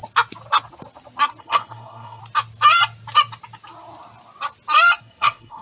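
A hen clucking: a run of short calls, with two longer, louder squawks about two and a half and four and a half seconds in.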